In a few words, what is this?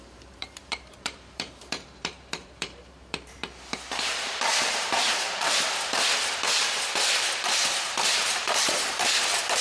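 hammer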